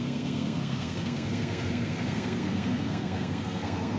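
Motorcycle engines running, a steady loud low engine drone.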